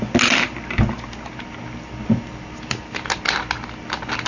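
Small glass ink bottle and its cap being handled and opened: one sharp click and scrape about half a second in, then scattered light clicks and taps of glass and cap.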